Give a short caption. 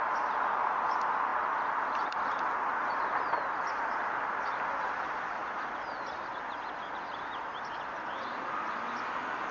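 Steady rushing outdoor background noise, with a few faint small-bird chirps over it.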